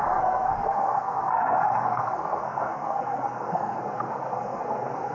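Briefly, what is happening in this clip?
Muffled underwater sound picked up through a waterproof camera submerged in a pool: a steady hum with scattered sharp knocks and a few dull thumps.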